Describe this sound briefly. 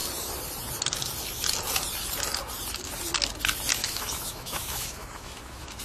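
Aerosol spray paint can hissing in many short, uneven blasts as it is sprayed onto a wall.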